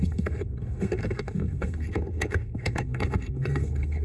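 Small irregular clicks and taps of metal tweezers prodding at the stuck release latch of a fourth-generation Toyota 4Runner glove box, with light handling rustle over a low steady hum.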